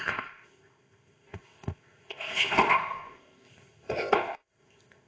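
Pressure cooker lid being handled and fitted onto the metal cooker pot: sharp clinks and knocks of metal on metal, with a longer scraping rattle in the middle and another short one about four seconds in.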